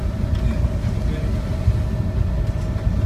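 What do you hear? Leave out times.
Steady low rumble and hum of a ship's engine running under way while towing another vessel, with wind and sea noise over it.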